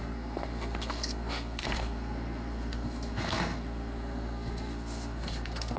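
Rustling and light knocks from an aluminium bracket with spark plug leads being handled, a few times, over a steady low hum.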